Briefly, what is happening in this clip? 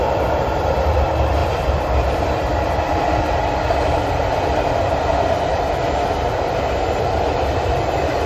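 SRT high-speed train, a KTX-Sancheon-type trainset, passing at speed without stopping.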